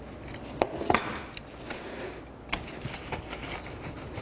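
Scattered small metallic clicks and clinks of a 10 mm combination wrench loosening the nut on a car battery's positive terminal clamp, the loudest pair about a second in. Near the end the loosened clamp is worked off the battery post by hand.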